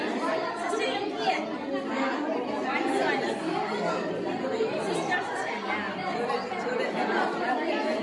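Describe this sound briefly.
A group of women and girls chattering, many voices talking over one another at once.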